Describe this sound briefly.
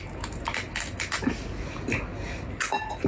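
Crab shell cracking and snapping as a whole crab is pulled apart by hand.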